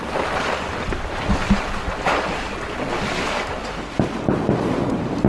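Water sloshing around a hunter's waders as he wades through shallow marsh water, then, from about four seconds in, a rapid, uneven string of sharp shotgun shots.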